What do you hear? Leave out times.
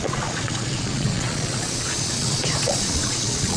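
Outdoor yard ambience.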